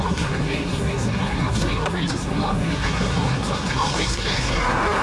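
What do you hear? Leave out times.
Car driving, heard from inside the cabin: a steady low engine and road rumble.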